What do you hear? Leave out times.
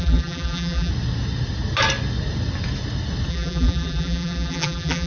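Light clicks and taps as whole spices are dropped one by one into a steel pot of hot oil and ghee, over a faint steady hiss.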